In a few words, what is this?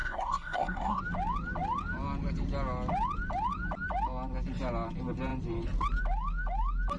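ambulance siren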